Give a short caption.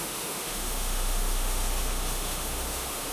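Steady rain hiss, with deep low rumbles swelling and fading several times.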